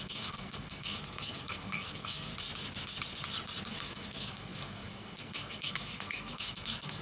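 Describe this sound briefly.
Felt tip of a Stampin' Blends alcohol marker (dark Mint Macaron) scratching over cardstock in quick, short colouring strokes. The strokes come in quiet runs, broken by a few brief pauses.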